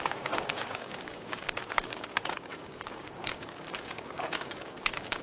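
Wood fire crackling in an open fireplace: irregular sharp pops and snaps over a low steady hiss.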